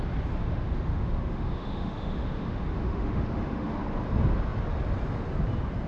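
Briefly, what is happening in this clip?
City street ambience: a steady rumble of traffic from cars and motorcycles idling and passing, with the bustle of pedestrians.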